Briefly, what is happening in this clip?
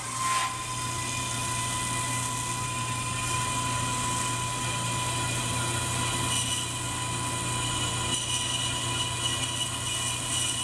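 DoAll vertical bandsaw cutting through a thick aluminium plate, a steady running hum with a high whine from the blade in the cut.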